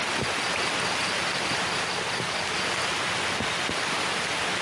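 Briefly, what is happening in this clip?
Rain falling steadily on the tree canopy.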